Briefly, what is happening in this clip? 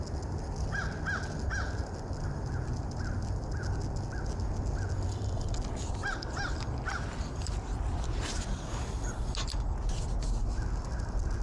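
Crows cawing in runs of short, evenly spaced calls over a low steady outdoor background.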